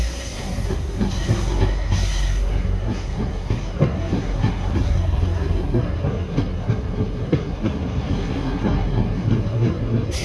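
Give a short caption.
Freightliner Class 66 diesel locomotive running past with a steady, loud low engine drone and pitch rising through its note.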